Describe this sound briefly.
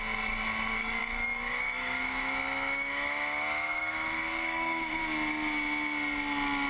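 Sport motorcycle engine running hard, heard from the bike's tail with wind noise rushing over the camera.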